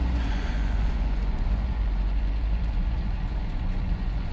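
Steady low rumble of a vehicle's engine and road noise while driving, heard from inside the cabin.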